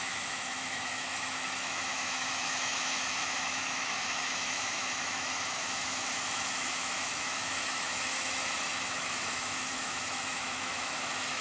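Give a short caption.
Claas Lexion 670 combine harvester working through oilseed rape: a steady machine drone with a strong high hiss, holding even throughout.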